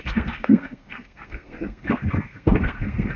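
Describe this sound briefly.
A horse cantering on soft arena footing, its hoofbeats coming in a quick, irregular run of thuds.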